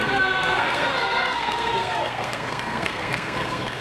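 Indistinct voices in a large crowded venue, one long drawn-out voiced sound gliding over the first two seconds, then a faint steady tone over the background hum.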